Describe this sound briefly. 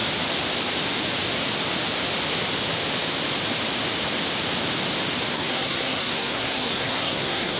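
Steady rush of water pouring over a low manmade waterfall, an even, unbroken hiss.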